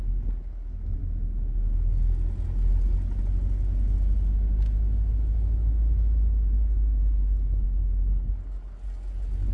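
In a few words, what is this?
car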